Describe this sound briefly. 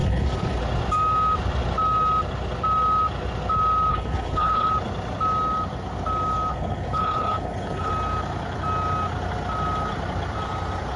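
Freightliner Columbia truck tractor's diesel engine idling steadily.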